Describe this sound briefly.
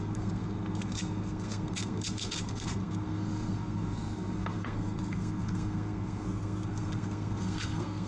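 Steady low hum in a workshop, with scattered light scrapes and sharp ticks as a knife edge is worked by hand.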